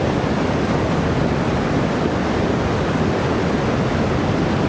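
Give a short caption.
Creek water cascading over rocks into a rock pool: a steady, even rushing with no breaks.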